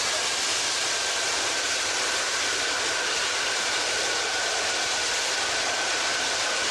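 Antonov An-225 Mriya's six Progress D-18T turbofan engines running as the aircraft taxis: a loud, steady roar with a high whine that slowly falls in pitch.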